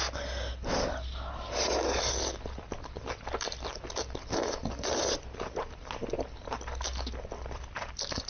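Instant noodles being slurped up from chopsticks, several slurps with the loudest about four and a half seconds in, with wet chewing and lip-smacking clicks in between.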